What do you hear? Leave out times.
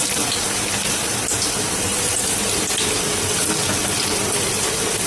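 Chicken pakora pieces deep-frying in foaming oil in a black iron wok: a faint sizzle with scattered small crackling pops. The heavy foam comes from the oil having been kept on a low flame.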